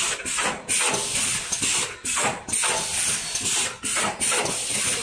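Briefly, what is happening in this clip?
Automatic kraft paper boat-tray forming machine running: a fast, busy clatter of its forming mechanism, with a steady high hiss.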